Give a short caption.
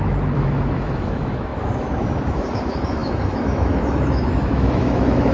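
Wind buffeting the phone's microphone, a steady low rumbling hiss.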